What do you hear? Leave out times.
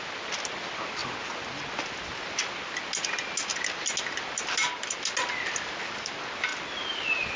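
Sharp metallic clicks and taps from a homemade silicone-gun valve spring compressor being worked on a cylinder head. They are scattered.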